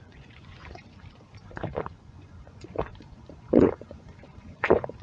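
A man gulping beer from a can: four swallows about a second apart, starting about one and a half seconds in.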